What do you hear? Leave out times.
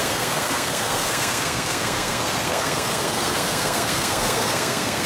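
River torrent rushing through rapids: a steady, even rush of churning water.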